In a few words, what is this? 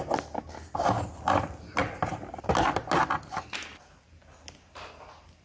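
toy horse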